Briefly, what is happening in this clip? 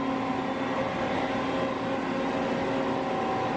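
FEMCO BMC 110R2 CNC horizontal boring mill running under power: a steady, loud mechanical hum with several held tones.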